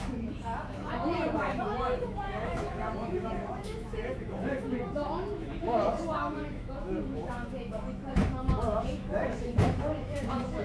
neoscenes: lunch at pizza place